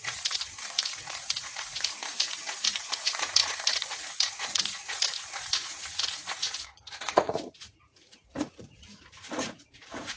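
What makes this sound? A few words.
paper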